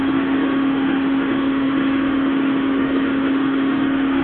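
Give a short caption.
Steady machine hum: one constant low tone over an even hiss.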